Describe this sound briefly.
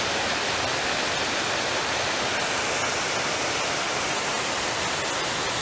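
The 16-metre Šum waterfall, a steady, loud rumble of falling water from close above it.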